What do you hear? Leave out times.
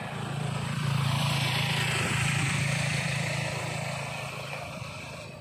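A motorcycle passing by on the road.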